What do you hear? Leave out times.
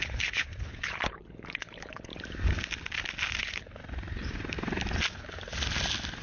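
Sea water splashing and sloshing over a swimmer's body-worn camera as he swims through a helicopter's rotor downwash, with the downwash buffeting the microphone.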